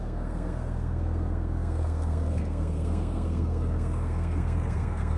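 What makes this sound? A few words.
engine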